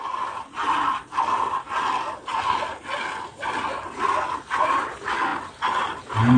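A cow being milked by hand: short hissing squirts of milk hit a plastic bucket in a steady rhythm, about two a second. Near the end a brief low hum is the loudest sound.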